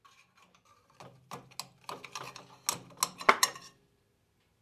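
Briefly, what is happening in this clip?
A drill press turns a 4-inch carbide-tooth hole saw cutting through quarter-inch steel plate.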